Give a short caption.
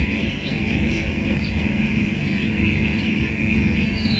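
Birds chirping faintly, short high chirps scattered throughout, over a continuous low outdoor rumble.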